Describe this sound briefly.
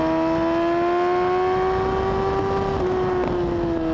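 Sport motorcycle engine at track speed, recorded on board.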